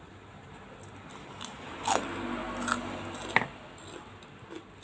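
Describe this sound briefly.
Close-up eating sounds: kerupuk crackers crunched and chewed, eaten by hand with rice and sambal. Scattered sharp crunches.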